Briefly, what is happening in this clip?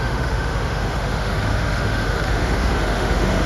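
Nissan ZD30DD 3.0-litre direct-injection diesel idling steadily.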